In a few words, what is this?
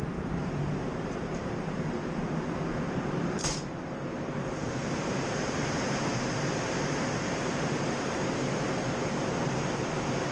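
ship deck noise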